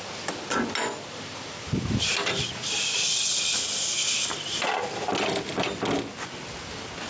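Steel smoker cabinet door being opened: its latch clicks twice, then the heavy door swings open with a low thump. A steady hiss follows for about two seconds, then a few knocks and creaks.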